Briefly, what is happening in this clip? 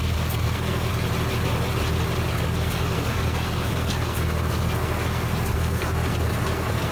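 An engine idling steadily.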